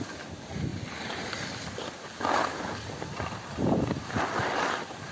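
Skis scraping and hissing over packed, tracked-up snow on a downhill run, in uneven swishes. The loudest come about two and a half seconds in and again around four to five seconds in.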